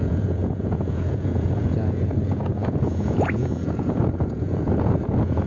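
Strong wind buffeting the phone's microphone, a steady heavy rumble. A short rising whistle cuts through it about three seconds in.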